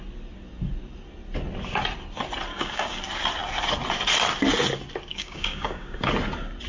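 Hands handling packaging and small plastic camera accessories: irregular rustling with sharp clicks and taps, starting about one and a half seconds in and loudest a little past the middle.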